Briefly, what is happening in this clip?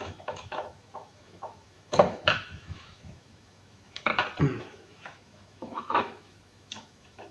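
Irregular clicks and knocks of a screwdriver and screws being worked out of the rubber feet on a turntable's wooden base.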